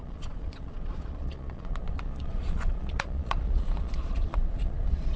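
Low steady rumble inside a car cabin, with scattered small clicks and taps from a small plastic sauce cup being handled.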